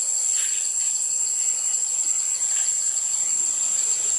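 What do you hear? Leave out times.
A steady, high-pitched chorus of insects that drones on without a break, with a few faint short chirps scattered through it.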